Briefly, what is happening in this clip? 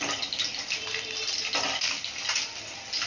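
Peeled hard-boiled eggs sizzling as they shallow-fry in hot oil in a pan, with clicks and scrapes of a metal utensil turning them.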